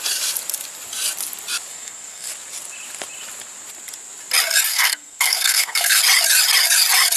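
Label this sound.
whisk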